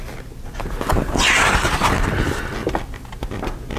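Page of a large glossy LP-size booklet being turned by hand: a short papery rustle about one and a half seconds in, with a few light handling clicks around it.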